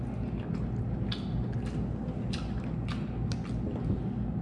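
Close eating sounds: chewing and fingers working rice and fried fish on a plate, with a scatter of light clicks from tableware.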